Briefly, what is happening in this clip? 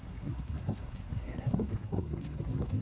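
A horse walking on sand, its hooves falling at a walking pace, with a person's footsteps alongside.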